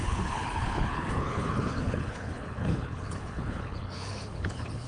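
A car passing on the road, over a steady low rumble of traffic and outdoor noise.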